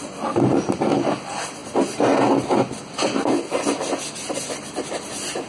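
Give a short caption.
Disposable-gloved hands rubbing linseed oil into a bare, freshly sanded wooden backsaw handle and turning it on the workbench.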